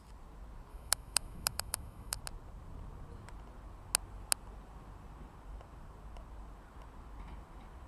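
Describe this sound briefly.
A low, steady outdoor rumble.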